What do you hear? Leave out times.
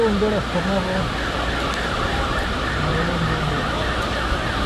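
A siren wailing steadily with rapid, repeated sweeps in pitch. Low voices are heard now and then.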